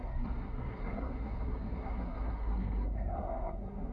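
Car driving slowly, heard from inside the cabin: a steady low engine and road rumble.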